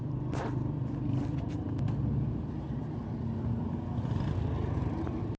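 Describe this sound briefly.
Honda CD70 motorcycle's small single-cylinder four-stroke engine running while riding in traffic.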